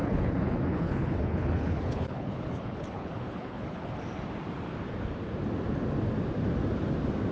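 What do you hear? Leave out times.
Ocean surf washing onto a sandy beach.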